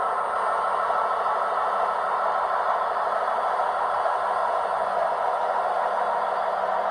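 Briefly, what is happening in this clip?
Gauge 1 model goods train running along the track: a steady, fast clatter of metal wheels on the rails, with the rattle of the wagons.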